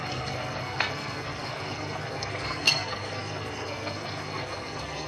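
Two light clinks against a metal cooking pot, one about a second in and a louder one near three seconds in, over a steady low hiss and hum.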